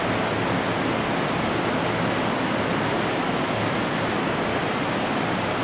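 Steady storm noise: wind and rain making a constant, even rushing hiss.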